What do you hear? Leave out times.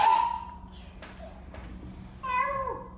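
A toddler's high-pitched squealing vocal sounds, not words.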